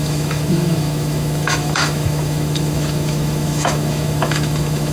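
A few light clicks and taps of a slotted spatula against the plate and the skillet, with a sharper tap about two seconds in, over a steady low hum.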